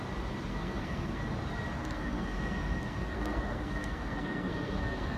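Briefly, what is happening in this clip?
Distant train approaching along the line: a low rumble with a thin, steady high whine, growing slowly louder.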